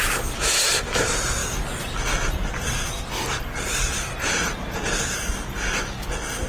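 A man breathing forcefully in short, noisy puffs, about once or twice a second, while he shakes his whole body in an energy-shake exercise.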